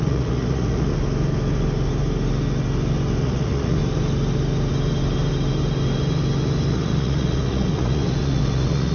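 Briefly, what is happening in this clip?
Helicopter rotor and engine running with a steady, loud drone, and a faint high whine that drifts slowly in pitch.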